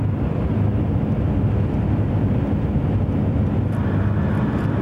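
Steady road and engine noise of a car travelling at highway speed, with a low, even hum throughout.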